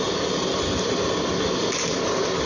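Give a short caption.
Steady hiss of a stove burner heating an aluminium pot of water and papaya.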